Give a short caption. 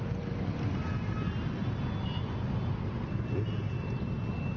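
A procession of motorcycles riding past at low speed, their many engines running together in one steady mass of engine noise.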